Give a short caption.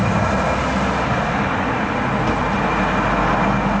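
Airbus A300-600ST Beluga's two General Electric CF6-80C2 turbofans at takeoff thrust as it climbs out. It is a loud, steady jet roar with a deep rumble and a thin, steady high whine held through it.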